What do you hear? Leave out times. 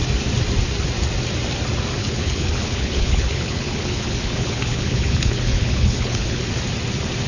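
Steady rain falling, an even hiss with scattered faint drop ticks.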